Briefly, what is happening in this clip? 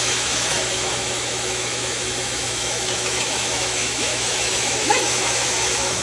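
Electric dog grooming clippers with a #4 blade running with a steady hum while clipping a Labradoodle's curly coat.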